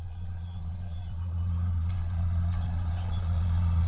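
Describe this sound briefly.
Deutz-Fahr M620 tractor's diesel engine running steadily under ploughing load, pulling a reversible plough with a packer roller.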